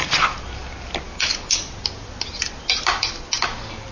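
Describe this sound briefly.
A utensil clinking and scraping against a bowl while mixing raw fish in coconut milk: a scatter of light clicks.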